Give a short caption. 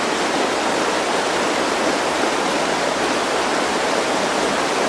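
Steady, even hiss of outdoor ambience with no distinct events.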